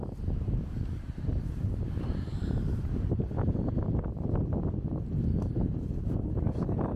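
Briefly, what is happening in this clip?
Wind buffeting the camera's microphone: a loud, uneven rumble that rises and falls in gusts, with rustling footsteps through long grass and loose stone.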